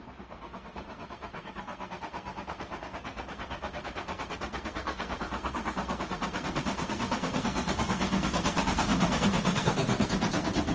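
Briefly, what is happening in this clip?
Vintage passenger coaches rolling past behind a GWR 4-6-0 steam locomotive, wheels clicking rapidly over the rail joints.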